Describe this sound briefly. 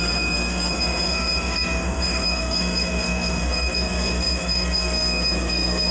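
Amada CTB400 automatic vertical bandsaw running, a steady low hum with several thin whining tones from its drive.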